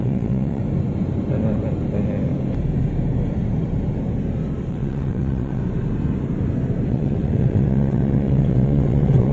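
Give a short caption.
Car engine and tyre noise heard from inside the cabin while driving.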